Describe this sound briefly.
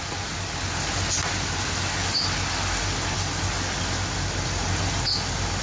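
Pieces of marinated beef sizzling in melted butter in a nonstick karahi while being sautéed, with a few light taps and scrapes of a spatula against the pan as they are stirred.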